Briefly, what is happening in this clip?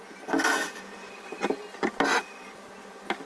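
Hand embroidery in satin stitch.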